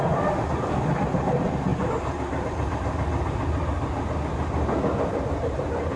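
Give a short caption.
Sotetsu 7000 series electric train heard from inside a car: wheels rumbling and clicking over rail joints.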